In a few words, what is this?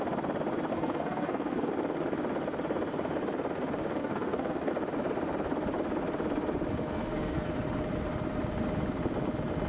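aircraft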